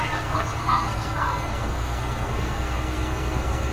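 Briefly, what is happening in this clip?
A semi truck's diesel engine running steadily at low road speed, heard from inside the cab as an even low drone.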